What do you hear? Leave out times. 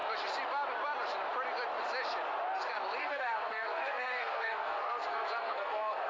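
Voices from a TV football broadcast, with a man speaking over a stadium crowd's steady noise.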